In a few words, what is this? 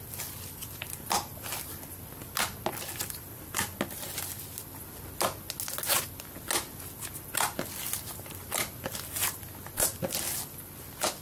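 slime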